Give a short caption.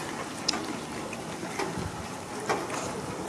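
Cats eating wet food from plastic tubs: irregular wet chewing and smacking clicks over a faint steady background hiss.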